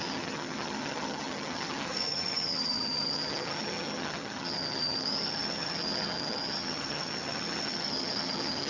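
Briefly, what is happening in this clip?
Madrid Metro trains running through underground stations: a steady rumble of wheels on rail and running gear throughout.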